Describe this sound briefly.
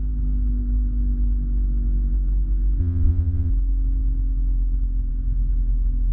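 Boat's outboard motor running at a steady speed, with heavy wind rumble on the microphone.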